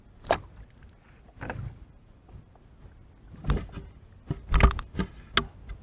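Knocks and thumps from handling in a small fishing boat, including the camera mount being touched: single knocks about half a second and one and a half seconds in, then a cluster of louder thumps from about three and a half to five and a half seconds in.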